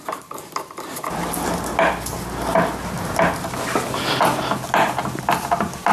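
Screwdriver turning bolts down into a plastic top-box mounting plate: a string of sharp, irregular metallic clicks, about one every half second to second.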